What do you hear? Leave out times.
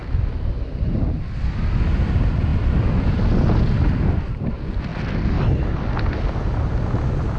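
Airflow buffeting the camera microphone in flight under a tandem paraglider.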